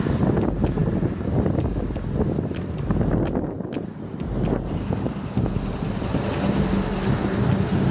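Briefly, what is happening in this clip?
Wind buffeting the microphone of a camera on a moving bicycle.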